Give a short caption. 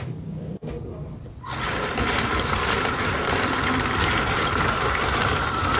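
Small electric motors of a scale RC excavator whirring as the arm, bucket and tracks move.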